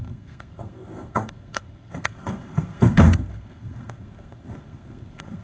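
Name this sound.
knocks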